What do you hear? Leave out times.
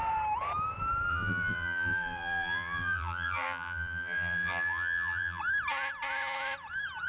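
Fire engine siren on a responding aerial tower truck.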